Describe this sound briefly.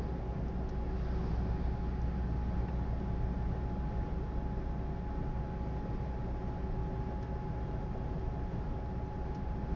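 Lorry cab at motorway cruising speed, heard from inside: a steady, loud drone of diesel engine and tyre/road noise, with a thin steady tone running through it.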